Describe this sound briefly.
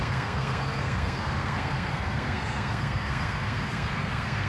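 Steady outdoor ambience: a low rumble and even hiss, with a few faint, short high chirps.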